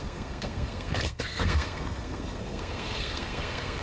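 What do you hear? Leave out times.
Wind buffeting the microphone in irregular gusts, with several louder surges and brief dropouts.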